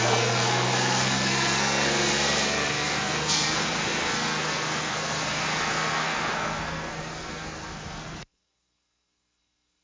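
City transit bus's diesel engine running as the bus drives away, steadily fading with distance, then cutting off abruptly about eight seconds in.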